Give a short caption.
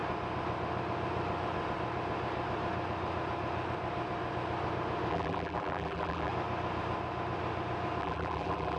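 Ship's engine-room machinery running: a loud, steady drone with a high whine in it, unchanging, from the machinery still in service around the engine that is stripped for overhaul.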